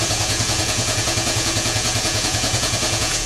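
Car starter cranking the engine of an LPG-equipped VAZ in a quick, even rhythm for nearly four seconds. Near the end the sound drops to a lower, steady engine hum as it catches: a long crank, the hard start that the owner puts down to a leaking LPG reducer diaphragm or to poor wiring contacts.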